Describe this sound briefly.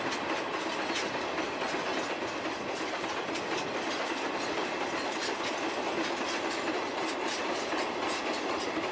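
Chichibu Railway Woki 100 ore hopper wagons rolling past on the rails, their wheels clattering steadily over the rail joints.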